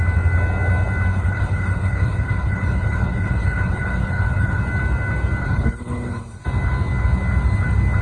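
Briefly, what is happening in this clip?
Railroad grade-crossing bell ringing steadily over the low rumble of a Union Pacific freight train at the crossing.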